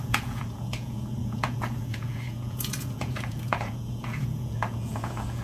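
Slotted spoon scooping cooked rice out of a plastic bowl into a pot of soup: scattered soft clicks and scrapes of the spoon against the bowl and the squish of rice dropping in, over a steady low hum.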